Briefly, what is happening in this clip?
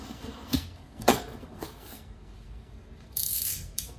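Cardboard box being opened and a small vacuum cleaner unpacked: scattered knocks, rubs and rustles.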